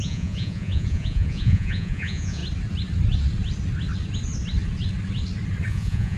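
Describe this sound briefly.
Wild birds chirping.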